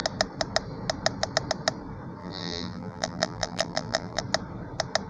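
Direction-pad button on a handheld iCarsoft diagnostic scan tool pressed over and over, scrolling down a menu list: a run of sharp clicks, about four a second, in two bursts with a short pause about halfway.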